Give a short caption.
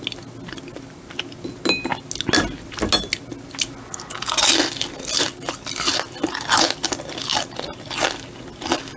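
Close-miked chewing: soft, sticky clicks of chewy tteokbokki rice cakes being eaten.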